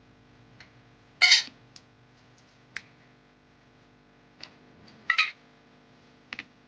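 Thin aluminium tealight cups and wax discs being handled: a few light clicks and two short scraping, crinkly bursts, about one and five seconds in, over a faint steady hum.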